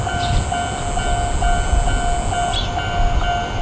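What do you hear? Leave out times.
Japanese level-crossing alarm ringing with a fast, even ding, over low rumbles that swell and fade several times.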